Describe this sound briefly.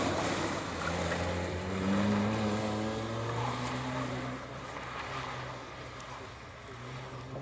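Small Suzuki Swift hatchback's engine being driven hard through a tight slalom, revving up and dropping back over and over between turns.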